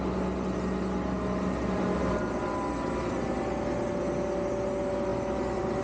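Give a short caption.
Zoomlion ZE370E excavator running, its diesel engine steady under a hydraulic whine that rises and falls as the boom moves the mulcher head.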